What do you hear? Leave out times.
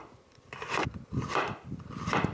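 A spoon scraping the pith and seeds out of a halved bitter melon.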